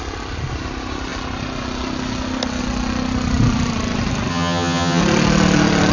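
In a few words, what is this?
model aircraft engine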